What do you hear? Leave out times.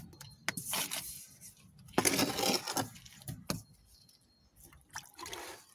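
Brush sweeping and scraping loose ash, charcoal, clay, scale and dirt over wooden boards, in irregular short strokes.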